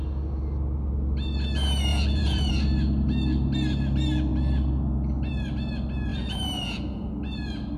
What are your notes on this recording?
Recorded bird calls to scare real birds away from the vines. Nova Scotian wine has a fast growing reputation and sound is used, alongside nets, to protect the grapes from hungry beaks. The sequences of predator and distress calls are played automatically every 10 minutes or so. The sound quality is truly poor. I'm surprised that any real birds are fooled.